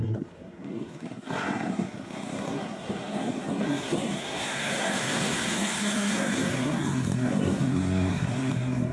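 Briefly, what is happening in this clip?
KTM 450 supermoto's single-cylinder four-stroke engine revving up and down hard during wheelies, its pitch rising and falling with the throttle.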